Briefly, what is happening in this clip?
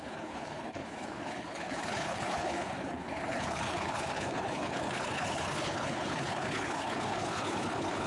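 A pair of Class 37 diesel locomotives top-and-tailing a test train as it pulls away.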